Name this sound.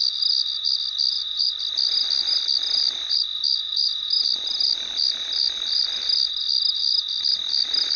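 cricket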